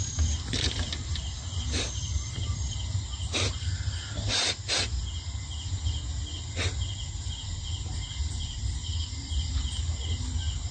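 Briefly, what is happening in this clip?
Night insects chirping steadily in a high, evenly pulsing drone over a low rumble. Several sharp taps cut through it.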